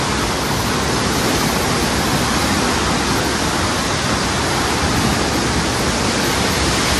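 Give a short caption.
Steady rush of the flood-swollen Koshi River pouring through the barrage gates, with the river running high.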